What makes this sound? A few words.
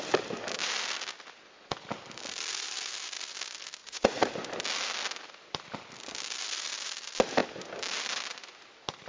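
fireworks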